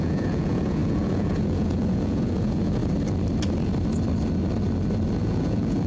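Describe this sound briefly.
Steady loud cabin noise of an Airbus A320 heard over the wing, engines and rushing air, through final approach and touchdown with flaps down.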